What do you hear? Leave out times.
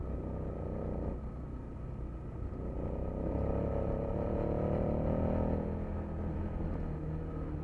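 A vehicle engine accelerating several times.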